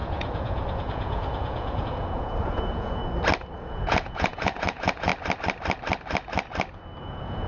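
Electric airsoft rifle firing: one sharp shot about three seconds in, then a quick string of about fourteen shots at about five a second.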